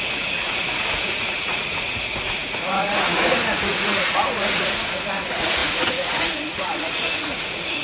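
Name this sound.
insects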